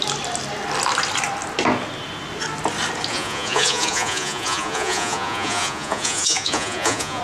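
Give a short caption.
Steel spoon stirring thick flour batter in a stainless steel bowl: wet squishing and scraping, with several sharp clinks of the spoon against the bowl's side.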